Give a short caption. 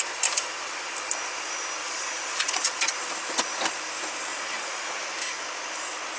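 A car moving slowly, heard from inside the cabin.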